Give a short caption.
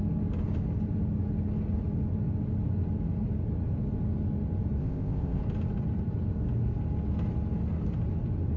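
Airliner turbofan engines running at takeoff power: a loud, steady low rumble with a few steady held tones over it.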